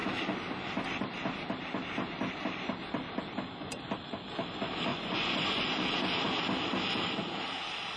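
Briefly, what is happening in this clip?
Jeweller's gas torch flame heating a gold ring held in pliers.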